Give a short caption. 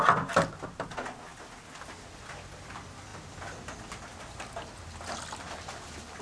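Water splashing and sloshing in a shallow metal tray as a rusty machine vise is lowered into it.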